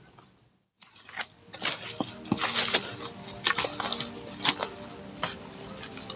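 Hiking boots crunching over dry fallen leaves and loose stones on a forest path. The footsteps come as an irregular run of crackling crunches after a brief dropout about half a second in.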